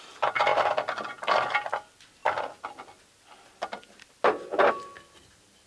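Peeled garlic cloves tipped from a small bowl into a black metal baking tray, clattering in a few bursts, the last with a short ring from the tray.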